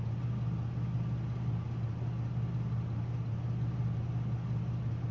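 Chevrolet Uplander's V6 engine idling with a steady, even hum, minutes after an oil additive was put in; the owners hear the valve train as quieter and the idle as smoother.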